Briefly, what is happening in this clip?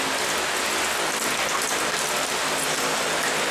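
Pineapple juice trickling and dripping into a bowl as the mashed pulp is wrung by hand in a cloth strainer.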